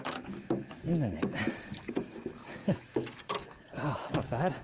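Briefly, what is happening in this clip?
A large barramundi thrashing in a landing net at the side of a boat.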